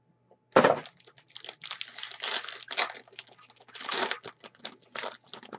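Plastic wrapping crinkling and trading cards rustling as they are slid out of their packaging and handled, in irregular bursts, followed by a few light clicks near the end.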